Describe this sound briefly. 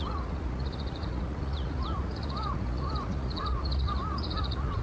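Oriental greenfinch calling.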